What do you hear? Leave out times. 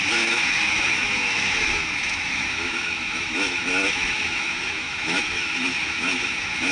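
Off-road enduro motorcycle engine revving up and down continuously while riding a rough trail.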